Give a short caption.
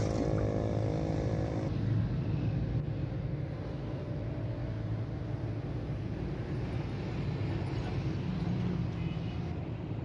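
Steady road traffic noise: cars and motorcycles running past.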